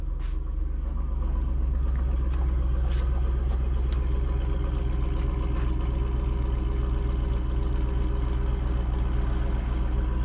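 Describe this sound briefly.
Holden Commodore's 6.2-litre LS3 V8 idling with a steady, deep rumble.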